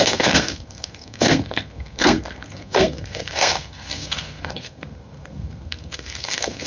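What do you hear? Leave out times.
Hands kneading and pressing a large mass of clay slime, its trapped air pockets crackling and popping in bursts of sharp clicks, with short quiet pauses between the squeezes.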